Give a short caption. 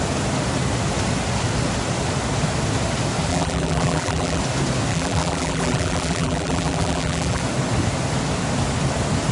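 Steady rushing of flowing water, a constant even roar with no breaks.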